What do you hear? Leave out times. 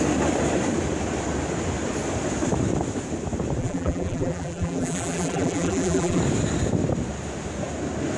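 Freight cars of a CN mixed freight train (tank cars, boxcars, covered hoppers) rolling by. Their wheels make a continuous rumble with clickety-clack over the rails, easing off briefly a couple of times as the cars pass.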